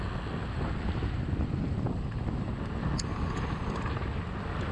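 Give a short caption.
Wind buffeting the microphone of a camera carried on a moving mountain bike: a steady, loud low rumble, with a few short clicks and rattles.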